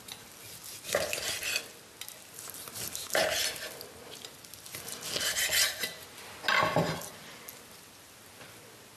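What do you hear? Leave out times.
Knife cutting into a smoked beef rib on a wooden cutting board and the meat being pulled off the bone.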